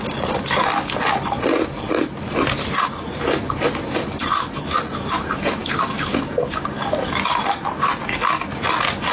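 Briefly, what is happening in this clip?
Hard clear ice being bitten and crunched.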